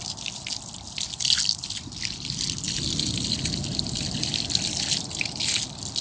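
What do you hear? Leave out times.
Water from an outdoor wall tap running and splashing as hands are washed under it, with irregular drips and spatters.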